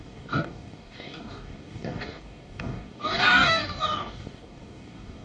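High-pitched wailing cries: a few short, faint ones, then a louder, drawn-out cry lasting about a second, starting about three seconds in.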